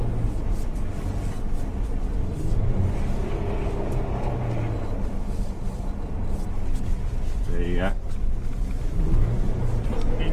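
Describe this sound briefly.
Engine and tyre noise inside the cabin of a Ford 4x4 being driven on ice and snow, the engine note rising and falling as the throttle is worked.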